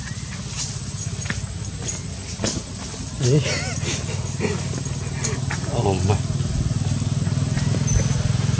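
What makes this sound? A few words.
motor vehicle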